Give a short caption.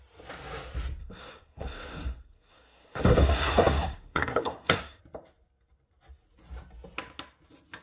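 Wood being handled and worked by hand.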